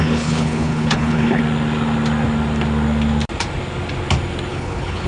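A steady low mechanical hum that cuts off abruptly about three seconds in, with a few scattered sharp ticks.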